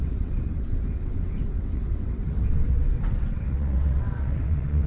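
Single-decker diesel bus running, its engine and road rumble heard from inside the passenger cabin. The rumble swells for a moment around the middle. A steady hiss runs over the first three seconds or so, then stops.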